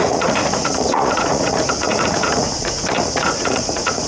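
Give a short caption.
Plastic trough feeder parts clattering and rattling in bursts as they are handled and screwed together, over a steady high insect drone.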